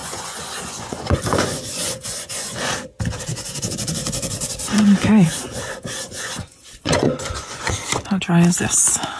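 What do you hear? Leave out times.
A round foam ink-blending tool dabbed in a tin of colour and rubbed along the edges of paper, with paper being handled and smoothed and irregular knocks of the tool and tin on the table.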